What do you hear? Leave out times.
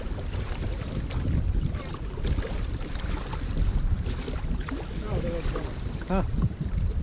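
Gusty wind rumbling on the microphone, with choppy river water washing around a small rowboat.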